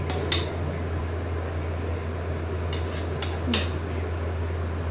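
Spatula scraping and clinking against a metal kadai while stirring a frying onion-tomato masala, with a couple of sharp clinks about half a second in and a few more around three to four seconds in.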